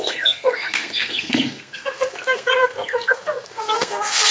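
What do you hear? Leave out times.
A flock of domestic chickens clucking, with many short overlapping calls.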